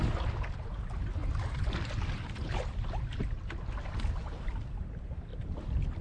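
Wind buffeting the microphone and choppy water slapping against a small outrigger canoe's hull, a steady rough rumble with scattered light clicks and knocks.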